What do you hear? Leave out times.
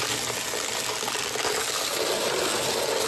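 Close-up ASMR trigger sounds: a dense, continuous run of small clicks and rattles from small hard objects.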